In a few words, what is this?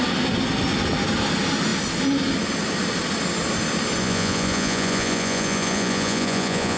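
helicopter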